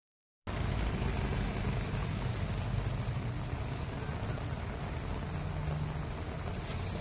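Road traffic on a waterlogged street: motorbike, car and truck engines running under a steady wash of noise. The sound begins after a split second of silence.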